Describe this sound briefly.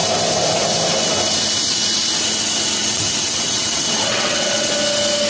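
CNC drilling machine's spindle drilling into a steel plate with coolant spraying: a steady hiss and a thin high whine throughout.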